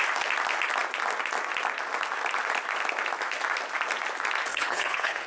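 Audience applauding, a dense, steady run of clapping that dies away near the end.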